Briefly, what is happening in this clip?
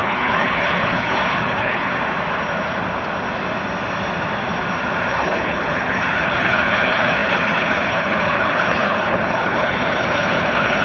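A jetfoil's gas turbine engines running steadily while the craft moves slowly hullborne with its forward foil raised clear of the water.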